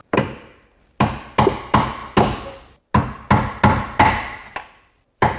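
Hammer striking a metal drift about a dozen times, sharp single blows in quick groups with short pauses, driving a worn door-hinge bushing out of the hinge bracket on a 1999 Chevy S10 door.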